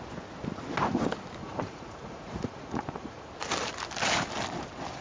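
Camp gear being handled and packed into a backpack: a few light knocks and rustles, then a plastic bag crinkling for about a second after the middle.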